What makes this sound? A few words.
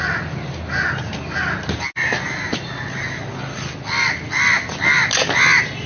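air rifle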